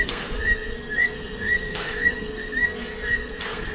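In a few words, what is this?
night chirping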